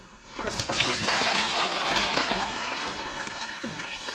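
Water pouring and splashing, starting suddenly about half a second in and slowly fading over about four seconds.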